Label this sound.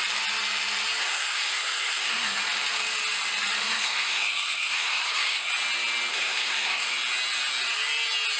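angle grinder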